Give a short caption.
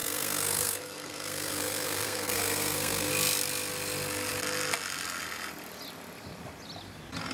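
Bench grinder with an abrasive fibre wheel running while a metal hinge plate is pressed against the spinning wheel to scour off its finish.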